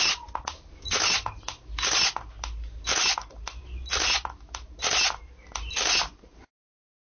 Camera Flash Sound
Camera flash and shutter sound.
flash, camera, Digital, shutter, OWI